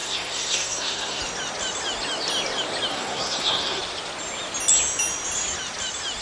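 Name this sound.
wind chime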